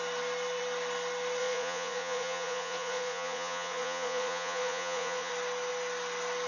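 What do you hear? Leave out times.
Electric heat gun running steadily, its fan blowing hot air with a constant hum and one strong steady tone. A few faint knocks from handling the phone lie under it.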